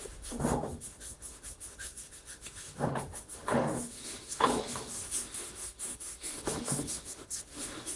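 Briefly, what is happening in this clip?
A small brush stroking liquid finish onto a turned wooden bowl.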